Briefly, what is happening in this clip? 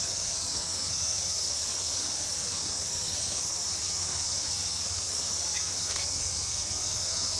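Steady chorus of summer insects, a continuous high-pitched buzzing drone, with a low steady hum underneath.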